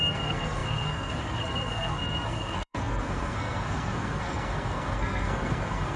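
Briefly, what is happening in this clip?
NR class diesel-electric locomotive's engine running with a steady low drone as it approaches slowly along the platform, amid station hubbub.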